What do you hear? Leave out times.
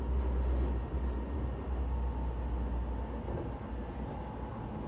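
Osaka Metro 24 series subway train with Hitachi IGBT inverter control running at speed, heard from inside the car.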